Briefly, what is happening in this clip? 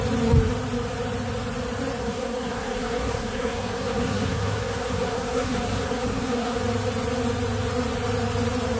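Many honeybees buzzing steadily as they fly around and feed at an open pollen feeder.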